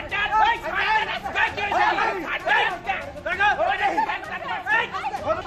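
Several people shouting over one another in a heated quarrel, with voices overlapping and no pause.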